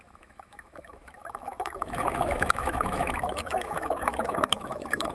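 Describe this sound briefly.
Scuba diver breathing through a regulator underwater.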